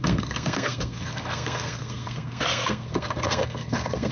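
Cardboard shipping box being opened and its contents handled by hand: packing paper rustling and scraping, with a quick run of sharp clicks and knocks in the first second. A steady low hum sits underneath.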